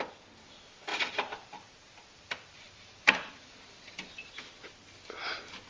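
Scattered light metal clicks and knocks as a steel reinforcement plate is worked down into a Jeep Cherokee XJ's frame rail, with one sharper knock a little past halfway.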